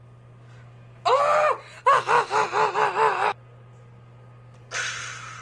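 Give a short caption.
A high-pitched voice cries out: one short rising-and-falling cry.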